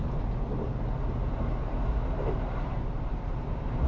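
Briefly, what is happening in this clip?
Limited express train running at speed, heard from inside the carriage: a steady low rumble of wheels and running gear on the rails, with a few sharper knocks from the track along the way.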